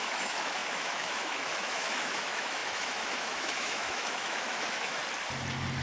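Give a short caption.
River water rushing steadily.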